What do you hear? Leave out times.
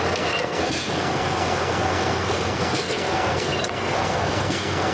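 Working replica of an Otto-Langen non-compressing atmospheric engine running.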